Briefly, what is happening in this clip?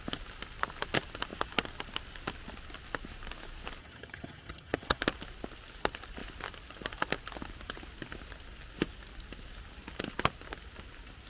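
Rain falling, with many separate drops tapping sharply close by and a steady low rumble underneath.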